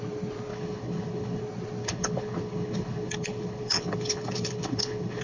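Small screwdriver clicking and scraping on the screws of an LED bulb's LED board, in scattered ticks with one sharper click about three and a half seconds in. A faint steady hum runs underneath.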